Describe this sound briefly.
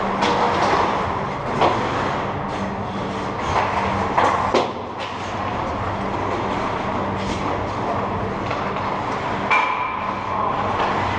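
Ice hockey play in an echoing indoor rink: skate blades scraping and carving on the ice, with sharp clacks of sticks and puck scattered throughout, over a steady low hum.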